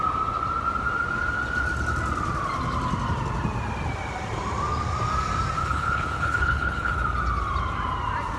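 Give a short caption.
Emergency vehicle siren on a slow wail.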